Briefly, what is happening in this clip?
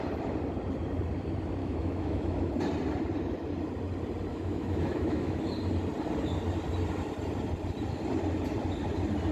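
R46 subway train pulling into the station: a steady rumble of wheels on rail and traction motors, with a whine that falls slowly in pitch as the train slows.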